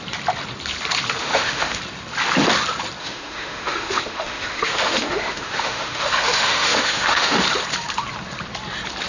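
Creek water splashing and sloshing irregularly as someone wades and drags branches through it, with several louder splashes.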